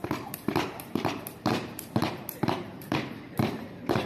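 A child skipping with a jump rope on concrete: the rope slaps the ground and the shoes land in a quick, somewhat irregular run of sharp clicks, several a second, over about seven jumps.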